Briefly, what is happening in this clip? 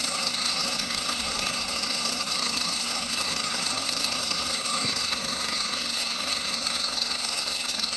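Small model Stirling engine running steadily on the heat of a tea light, its piston and flywheel working with a continuous mechanical rattle.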